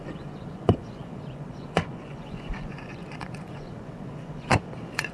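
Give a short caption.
Small hatchet striking and splitting pieces of firewood.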